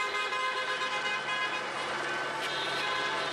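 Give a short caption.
Several car horns held down at once in a steady, sustained honking.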